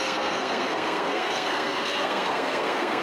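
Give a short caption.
Subway train running along a curved track, its steel wheels squealing against the rails, with clacking from the wheels over the rail joints.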